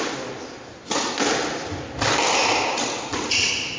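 Squash ball being struck back and forth in a rally: about six sharp cracks of racket on ball and ball on the front wall, each echoing around the court. A brief high squeak comes near the end.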